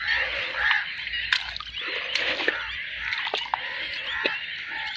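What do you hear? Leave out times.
A large flock of birds calling continuously in a dense, overlapping chatter, with a few sharp clicks.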